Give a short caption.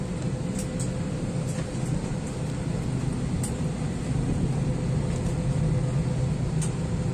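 Steady cabin hum inside an Airbus A320 airliner: a constant low drone of engines and air-conditioning with a faint steady tone, and a few light ticks scattered through it.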